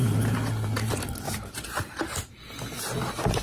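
Hands opening a snack pie's cardboard box and its wrapper: scattered crinkles, short rips and clicks.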